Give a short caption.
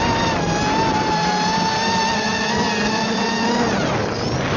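ZMR250 racing quadcopter's four brushless motors and propellers whining in flight, the pitch wavering with throttle.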